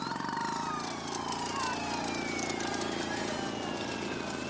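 A siren wailing slowly, falling for about four seconds and then rising again, over the steady pulsing run of a small engine.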